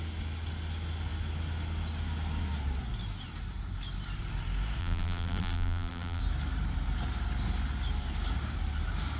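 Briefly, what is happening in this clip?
A six-wheel dump truck loaded with soil, its diesel engine running low and steady as it drives slowly over loose dirt.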